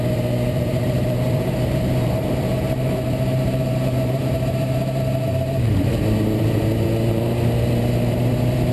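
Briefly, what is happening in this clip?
Suzuki GSX-R 750 inline-four engine running under way at moderate revs. The pitch climbs slowly.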